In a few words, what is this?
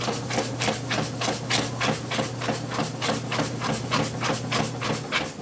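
sausage stuffer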